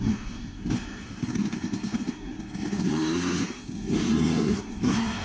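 Yamaha YZ250 two-stroke dirt bike engine revved hard over and over, each rev a pitch that climbs and then drops away, with two longer held revs about three and four seconds in.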